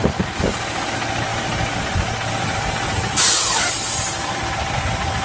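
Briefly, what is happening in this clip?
Automated side-loader garbage truck running, its diesel engine hum steady under scattered knocks and rattles as the hydraulic arm lifts and empties a wheeled cart.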